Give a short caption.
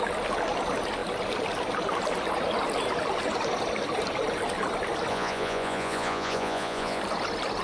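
Shallow stream running and trickling over rocks, a steady rush of water.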